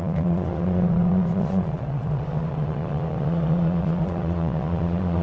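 Mercedes-Benz GLA 250e's 1.3-litre four-cylinder petrol engine, heard from inside the cabin, pulling hard under a full-throttle kickdown with the revs climbing. About one and a half seconds in, the pitch drops once as the gearbox shifts up, then it rises again.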